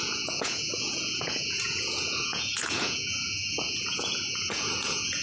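Steady, high-pitched chorus of rainforest insects such as cicadas and crickets, with scattered short clicks and snaps over it. The loudest snaps come about a second and two and a half seconds in.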